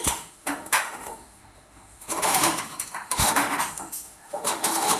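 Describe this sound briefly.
Coconut-shell peeling machine: a coconut pressed against its spinning studded drum gives bursts of rapid chipping and rattling as the hard shell is gouged away.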